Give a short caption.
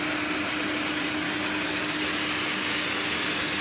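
Fire engines running steadily: a constant droning hum under a steady hiss.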